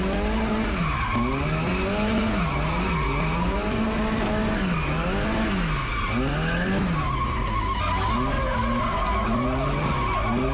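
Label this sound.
truck engine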